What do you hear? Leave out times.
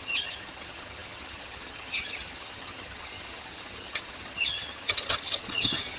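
Songbirds singing in short, repeated chirping phrases over a steady hiss.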